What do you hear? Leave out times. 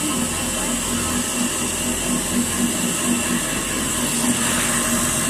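Steady hum of factory machinery running, with several constant tones over a low fluttering throb.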